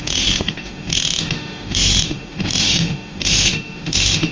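Socket ratchet clicking in six short bursts, a little under a second apart, as it is worked back and forth to run the loosened flywheel nut off the 60cc Suzuki two-stroke engine's crankshaft.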